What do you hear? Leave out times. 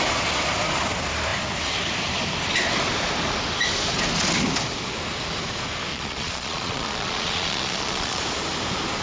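Road traffic: cars and trucks driving through an intersection over steady road noise.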